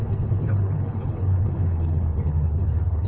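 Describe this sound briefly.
Steady low road rumble of a car driving at traffic speed, heard from inside the cabin, with a few faint clicks.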